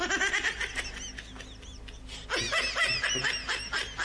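High-pitched laughter in quick, repeated bursts: a short run right at the start and a longer, louder run from about two and a half seconds in.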